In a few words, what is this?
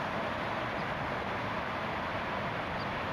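traffic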